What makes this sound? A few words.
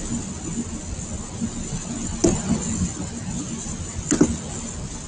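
computer mouse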